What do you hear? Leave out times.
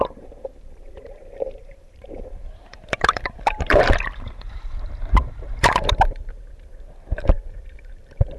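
Muffled underwater sound from a submerged camera: water gurgling and sloshing, broken by irregular sharp clicks and knocks.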